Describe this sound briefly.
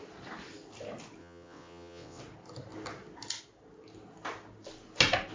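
Small metal magnetic balls clicking and snapping together as they are pulled apart and rearranged by hand, in irregular runs of sharp clicks and short rattles.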